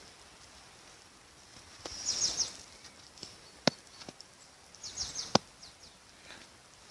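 Mostly near silence, broken by faint crunching footsteps in snow, heard as two short clusters of quick high crackles, and two sharp clicks.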